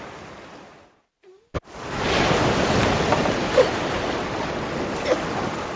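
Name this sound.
rushing noise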